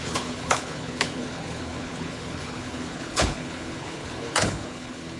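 Dodge truck's cab doors being opened and slammed shut: a few light clicks, then two heavy slams a little over a second apart and a further knock near the end, over a steady low hum.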